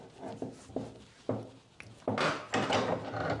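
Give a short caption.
Bench vise being wound in to press a universal joint's needle-bearing cap into a prop shaft yoke: rubbing and creaking of the vise and metal parts, with scattered knocks.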